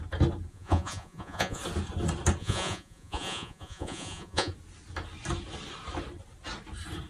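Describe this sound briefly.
Paperboard jigsaw puzzle pieces being slid, shuffled and set down on a tabletop by hand.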